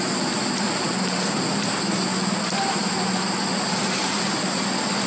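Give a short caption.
Steady forest ambience of insects droning at an even high pitch, over a low steady hum, with occasional faint clicks and rustles of dry leaves.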